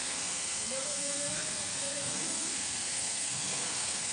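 CNC diamond-cut rim lathe machining an aluminium wheel: a steady, even hiss.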